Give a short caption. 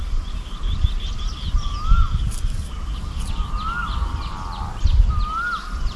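Birds calling.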